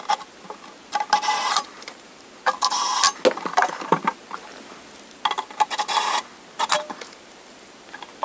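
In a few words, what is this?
electric screwdriver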